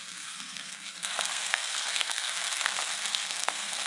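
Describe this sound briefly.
Diced onion sizzling in hot oil in a frying pan.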